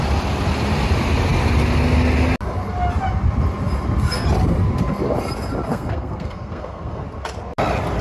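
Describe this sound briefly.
Liebherr 954 crawler excavator's diesel engine running under load, a heavy low rumble, with the clank and squeal of its steel tracks as it moves.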